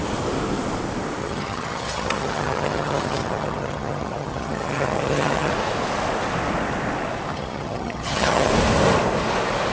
albenga, seaside, surf
the surf at albenga's stony beach in the evening time
soundmap international: social ambiences/ listen to the people in & outdoor topographic field recordings
25 July